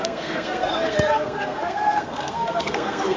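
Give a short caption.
Football pitch ambience with faint, scattered shouts and calls from players and spectators over a steady low background hum.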